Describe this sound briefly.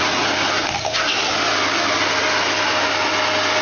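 Vacuum cleaner running steadily over a rug, with a steady high motor whine.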